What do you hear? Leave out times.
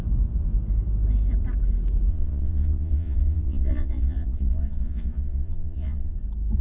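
A car driving, heard from inside the cabin: a steady low rumble of engine and road noise.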